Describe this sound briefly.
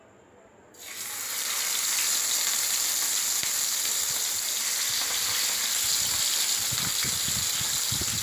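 Pieces of katla fish, rubbed with salt and turmeric, sizzling as they are lowered into hot mustard oil in a frying pan on high heat. A single click comes first.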